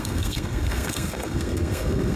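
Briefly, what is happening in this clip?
Plastic wiring connectors at a Honda Odyssey's front VTEC solenoid being unlatched and handled, giving scattered sharp clicks and rattles over a steady low background rumble.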